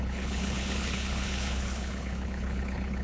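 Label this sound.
angle grinder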